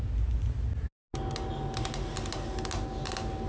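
Long acrylic stiletto fingernails tapping, a run of sharp clicks in small clusters over a faint steady hum.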